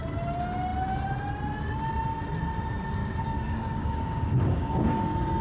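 Metro train's electric traction motors whining as it pulls away. The pitch rises for about two seconds and then holds steady over the carriage's low running rumble, heard from inside the car, with a few knocks near the end.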